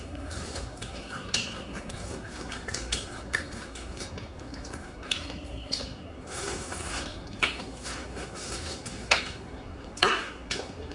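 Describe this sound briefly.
Close-miked eating of braised pork trotter: many irregular, sharp clicks and wet smacks from chewing the sticky skin, mixed with the clink of chopsticks against the plate.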